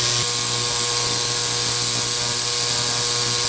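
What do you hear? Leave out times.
Central Machinery ultrasonic cleaner running a cleaning cycle: a steady, loud electric buzz with a hiss over it, from the transducers cavitating a solvent bath of WD-40 and mineral spirits in a polycarbonate tub that holds pistol parts.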